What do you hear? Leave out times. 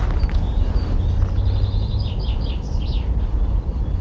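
Songbirds singing.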